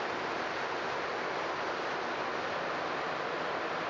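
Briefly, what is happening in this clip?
Steady, loud running noise inside a Montreal MR-73 rubber-tyred metro car as it travels through the tunnel.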